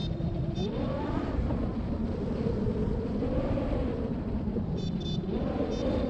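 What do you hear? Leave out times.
Heavy wind rushing over the microphone of a paraglider in flight, with a hum in it that slowly rises and falls.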